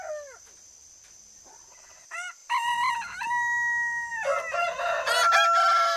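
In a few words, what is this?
rooster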